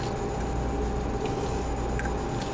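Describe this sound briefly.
Dry Texas toast croutons being crumbled by hand, giving a few faint, scattered crackles over a steady electrical hum.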